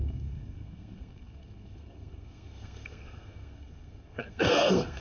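A low thump at the start, then about four and a half seconds in a person's loud, short vocal outburst lasting under a second.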